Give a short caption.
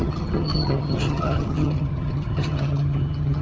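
Heavy diesel machinery running steadily while an excavator is loaded onto a lowboy trailer, with rows of short high warning beeps and a few knocks.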